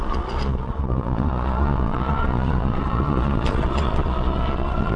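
Wind rushing over the microphone as an electric bike pulls away from a stop on throttle. Underneath, a faint motor whine rises steadily in pitch as the bike picks up speed.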